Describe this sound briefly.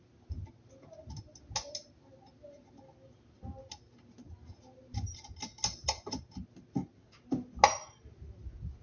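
Scattered small metallic clicks and taps of nuts being threaded by hand onto the mounting studs of a fire-alarm bell box.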